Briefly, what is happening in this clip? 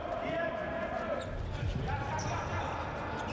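A handball bouncing on the court floor during play, with short sharp knocks of ball and shoes and players' shouts.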